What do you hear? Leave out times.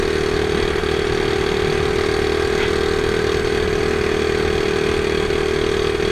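Small Honda dirt bike's single-cylinder four-stroke engine held flat out at a steady pitch, at its top speed.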